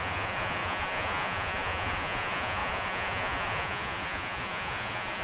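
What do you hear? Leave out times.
Outdoor forest ambience: a steady rushing hiss.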